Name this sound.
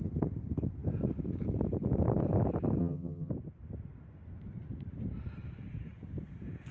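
wind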